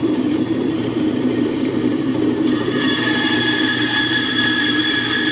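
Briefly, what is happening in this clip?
Bandsaw running with a steady motor hum.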